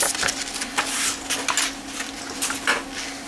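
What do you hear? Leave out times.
Paper instruction booklet and sheets being handled and leafed through: irregular rustles and crackles of paper pages, with light taps against a cardboard box. Under them runs a steady low hum.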